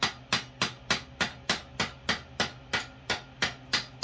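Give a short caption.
Hammer blows on a spare axle used as a drift, driving a stuck rear axle out of a dirt bike.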